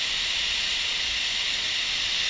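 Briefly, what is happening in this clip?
A waterfall about 25–30 feet high pouring over a rock ledge into a pool: a steady rush of falling water, strongest in the high hiss range, with no change in level.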